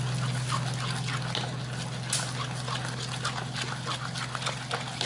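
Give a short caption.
A spoon stirring thick egg-and-flour frying batter in a bowl.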